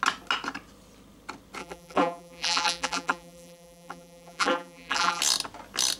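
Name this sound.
metal clatter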